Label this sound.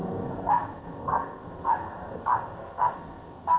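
dog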